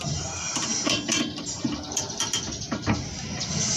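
Hand tools working on a car's rear brake caliper: a string of about eight sharp metallic clicks and light knocks, unevenly spaced.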